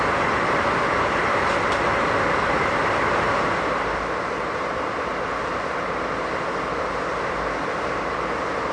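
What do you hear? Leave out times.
JNR Class DD51 twin-engine diesel-hydraulic locomotives running steadily at close range.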